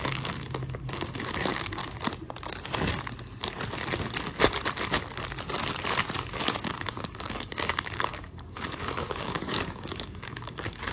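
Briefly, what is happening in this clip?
Foil-lined Lay's potato chip bags crinkling and crackling as hands open and handle them.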